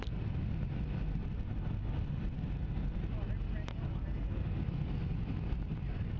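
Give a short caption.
Steady cabin noise inside a Boeing 757 airliner in flight on approach: engine and airflow rumble, heaviest in the low end, holding an even level throughout.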